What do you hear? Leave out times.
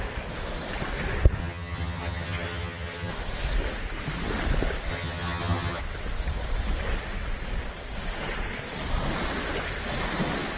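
Small wind-driven waves splashing and lapping on a stony shore, with wind buffeting the microphone.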